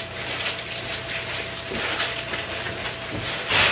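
Black plastic garbage bag and wrapping paper rustling and crinkling as trash is stuffed into the bag, louder near the end.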